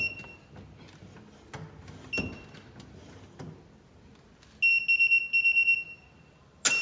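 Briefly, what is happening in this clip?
Secustone fingerprint smart lock's keypad beeping.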